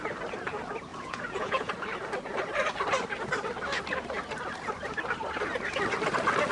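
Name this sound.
chicken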